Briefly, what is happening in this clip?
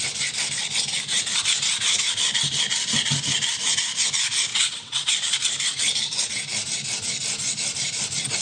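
Soft-steel Ikea kitchen knife ground on a cheap, soft 320-grit water stone: fast, even back-and-forth sharpening strokes, a steady scraping rasp.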